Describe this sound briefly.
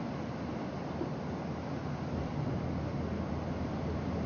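Steady rushing of a waterfall pouring into a fjord, over the low, steady hum of a boat's engine.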